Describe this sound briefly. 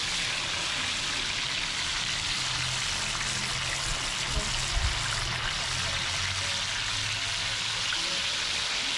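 Sierra fish fillets frying in hot oil in a skillet over a wood fire.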